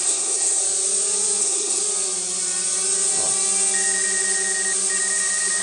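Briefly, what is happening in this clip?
DJI Spark quadcopter's motors spinning up and lifting it off: a low hum with propeller hiss.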